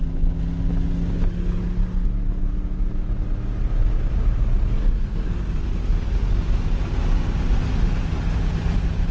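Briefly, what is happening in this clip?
V8 engine accelerating hard under full throttle, heard from inside the cabin.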